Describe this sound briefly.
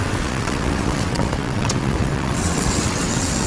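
Heavy wind rumbling on the microphone over pounding surf, with a few faint clicks as a backpack's straps and buckles are fastened.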